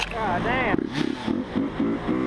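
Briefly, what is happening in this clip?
Dirt bike engine revving up and down in quick surges while climbing a steep dirt hill.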